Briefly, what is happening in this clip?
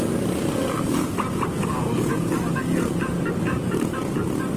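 Engines of a large group of dirt bikes running together at a steady, unhurried pace, one rider close by, in a loud continuous drone with no break.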